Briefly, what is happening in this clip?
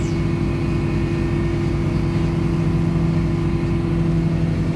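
Edmiston hydraulic circular sawmill cutting a log.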